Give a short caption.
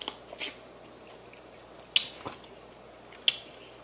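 Close-up eating sounds.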